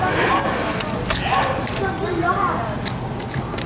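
Indistinct voices of people talking in the background, with scattered short, sharp clicks.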